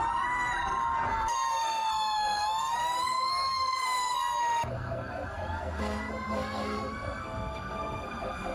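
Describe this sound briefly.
Several emergency-vehicle sirens sounding at once from police cruisers and fire trucks: wails rising and falling, overlapping one another.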